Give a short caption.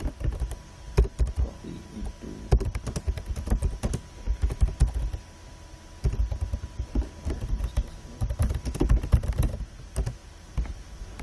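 Typing on a computer keyboard.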